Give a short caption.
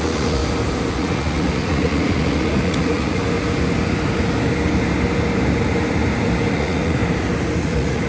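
Automatic tunnel car wash machinery running.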